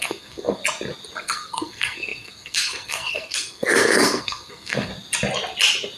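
Close-up eating sounds: soft wet chewing and lip-smacking with small clicks, and a louder slurp about three and a half seconds in as broth is sipped from a spoon.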